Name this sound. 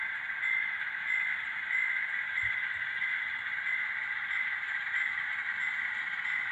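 model train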